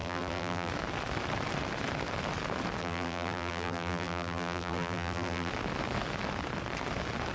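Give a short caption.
Steady rain falling on a canal, a dense even hiss of drops.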